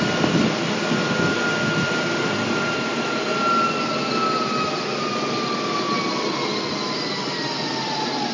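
1988 Honda CRX Si running on a smog-test dynamometer's rollers: a steady mechanical noise with a high whine that slowly falls in pitch over several seconds.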